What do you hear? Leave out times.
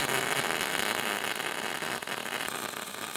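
MIG welding arc crackling steadily as a bead is run on a metal tube.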